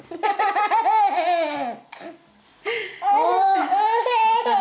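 People laughing hard in two long high-pitched bouts, with a short lull about two seconds in.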